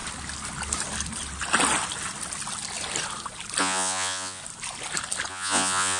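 Pool water swishing and splashing as an arm sweeps through it in a breaststroke arm stroke, four strokes about two seconds apart.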